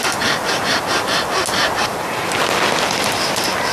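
A tarp being handled and spread out: rustling fabric with a few sharp snaps and clicks, after a quick run of evenly spaced rasps in the first second.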